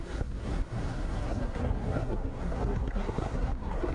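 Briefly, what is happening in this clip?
Steady wind noise buffeting the microphone of a sailboat under sail, a loud low rumble with water rushing along the hull.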